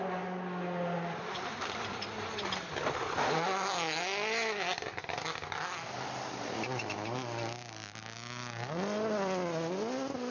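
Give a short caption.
Turbocharged rally car engines at full throttle, revving up and dropping back over and over through fast gear changes.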